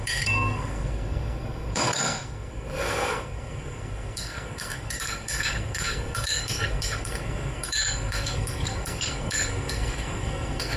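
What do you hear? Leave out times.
Repeated clinks, taps and scrapes of a metal spoon against small ceramic bowls as measured spices and sauces are scraped out into a mixing bowl.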